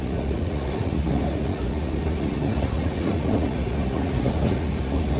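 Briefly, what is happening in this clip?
Passenger train running along the line, heard from an open coach window and door.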